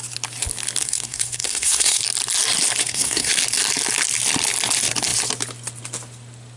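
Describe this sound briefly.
Foil hockey card pack being torn open and crinkled.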